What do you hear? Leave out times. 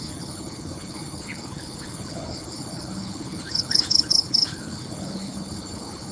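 Short bouts of quick, chattering sooty-headed bulbul calls over a steady high insect buzz.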